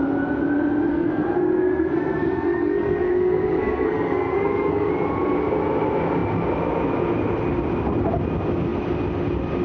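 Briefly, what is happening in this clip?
Tokyu 8500 series electric train accelerating away, heard inside the passenger car.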